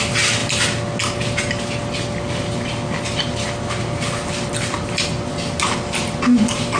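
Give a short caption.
Close-up eating sounds: chewing and small clicks of chopsticks against a glass bowl of cold noodles, over a faint steady hum.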